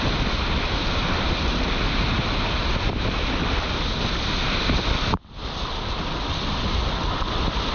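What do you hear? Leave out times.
Whitewater rapid rushing and splashing loudly around a kayak and its GoPro camera.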